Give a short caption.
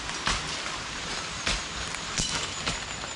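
Machetes slashing and chopping through forest undergrowth.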